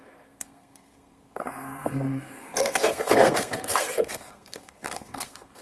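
Cardboard box and plastic packaging rustling and crinkling as a sleeved set of filters is pulled out. Dense crackling starts about two and a half seconds in, after a quieter start with a single click.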